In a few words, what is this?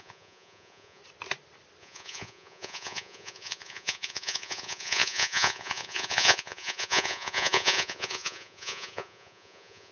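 trading cards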